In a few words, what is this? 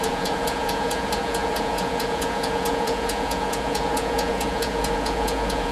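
cooling fan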